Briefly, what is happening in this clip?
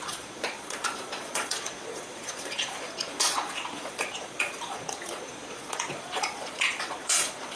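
Close-miked wet mouth sounds of eating slimy ogbono-okra soup by hand.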